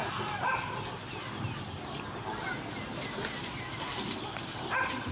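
A dog barking in short single barks, two close together near the start and one near the end.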